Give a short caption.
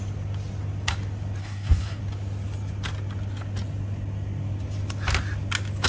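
Steady low hum throughout.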